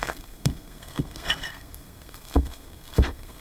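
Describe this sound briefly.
Metal knife and wooden fork cutting through a fluffy souffle omelette on a plate.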